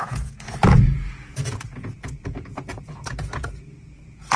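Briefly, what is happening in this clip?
Clicks and knocks from a car's doors and controls being worked.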